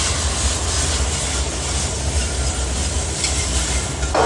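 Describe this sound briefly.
A silicone spatula stirring a butter-and-flour roux in a stainless-steel pan, with a quick run of sharp taps against the pan.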